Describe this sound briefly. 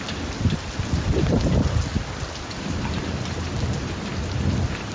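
Heavy rain falls steadily, with drops spattering close by. Low rumbles of thunder swell and fade several times.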